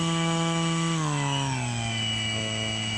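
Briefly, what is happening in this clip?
A paramotor's motor and propeller running as a steady, pitched hum.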